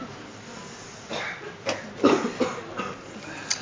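A person coughing: a run of short, sudden coughs, the loudest a little past halfway.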